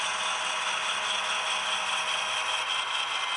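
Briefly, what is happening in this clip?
HO scale model double-stack train running past.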